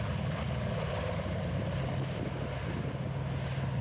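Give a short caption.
Boeing B-29 Superfortress bomber's four Wright R-3350 eighteen-cylinder radial engines running as it rolls past on the runway: a loud, steady, deep propeller drone.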